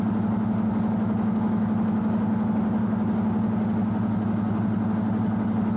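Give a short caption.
Class 31 diesel locomotive's English Electric V12 engine running steadily, still cold from its first start of the day.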